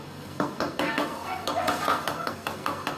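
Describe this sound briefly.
Rubber mallet tapping a ceramic wall tile down into fresh tile adhesive.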